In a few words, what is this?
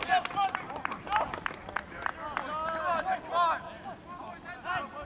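people shouting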